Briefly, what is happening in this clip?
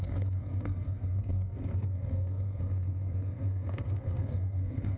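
Steady low rumble of wind and road vibration from a bicycle rolling along wet pavement, picked up by a seat-post-mounted GoPro Hero 2 in its sealed housing, dominated by a strong low hum.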